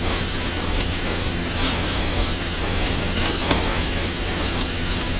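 Steady hiss and low hum of the recording's noise floor, with a few faint computer mouse clicks.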